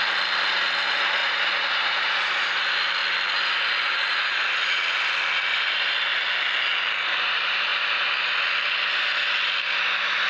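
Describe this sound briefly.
Drill Master 4-inch angle grinder running continuously, its abrasive disc grinding the steel edge of a Schrade hatchet to thin the bevel. A steady motor hum sits under the hissing grind.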